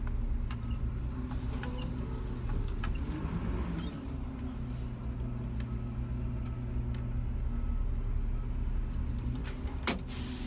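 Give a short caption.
Mack garbage truck's diesel engine running steadily, heard from inside the cab.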